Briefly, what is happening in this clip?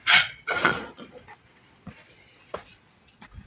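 Bricklaying sounds: a steel trowel clinking and scraping against hollow ceramic bricks and mortar.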